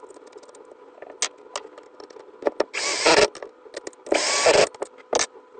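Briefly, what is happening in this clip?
Mechanical work with tools on metal parts.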